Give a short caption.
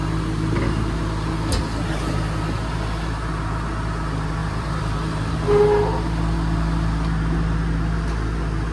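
Heavy truck's diesel engine running steadily at a constant speed during a crane lift.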